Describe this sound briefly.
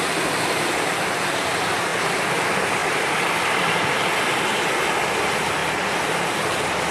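Mountain stream rushing over rocks in white-water rapids.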